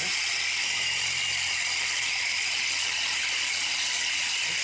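Portable tire-inflator air compressor running steadily, a loud hissing buzz over a low hum, now building air pressure again with its worn O-ring replaced.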